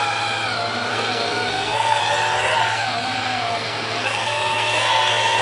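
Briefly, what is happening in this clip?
Vacuum cleaner running steadily, its hose feeding a dog grooming brush that is being drawn through a dog's coat: a constant motor hum with a whine that wavers slightly in pitch as the brush moves.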